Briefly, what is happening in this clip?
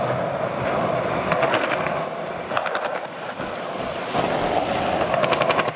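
Skateboard wheels rolling over smooth concrete: a steady rolling rumble, with short runs of rapid clicking a few times along the way.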